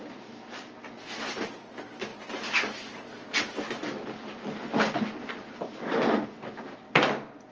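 Irregular scuffing, rustling and light bumps of someone moving around office furniture, with one sharp knock about seven seconds in.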